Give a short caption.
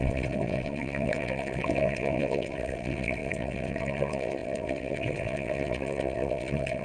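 Muffled underwater sound through a camera's waterproof housing: a steady hum of water noise.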